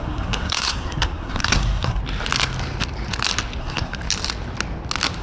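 A border collie chewing a smoked duck carcass treat, about six loud crunches under a second apart as its teeth crack the dried bone.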